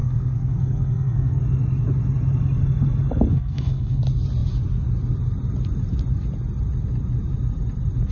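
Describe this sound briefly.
Steady low rumble of a car driving slowly, heard from inside the cabin with a window open.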